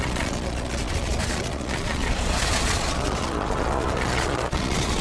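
Jet noise from RAF Red Arrows BAE Hawk T1 trainers flying a formation display: a steady rushing sound with no clear pitch.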